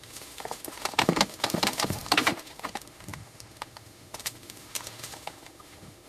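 Small fish being shaken out of a bamboo box trap into a plastic crate. About half a second in comes a dense burst of rattling and pattering that lasts nearly two seconds, then scattered light taps follow.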